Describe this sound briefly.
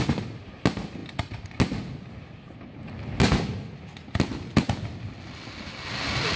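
Aerial fireworks display: shells bursting in a rapid series of sharp bangs.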